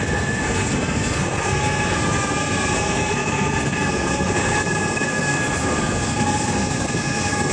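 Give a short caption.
Large farm tractor's engine running steadily under load as it pulls an 8-row Paratill deep-tillage implement through the ground, a constant drone with several whining tones that drift slowly in pitch.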